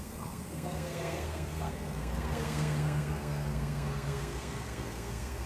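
City bus engine running close by, with a steady low hum that swells in loudness around the middle and eases off toward the end.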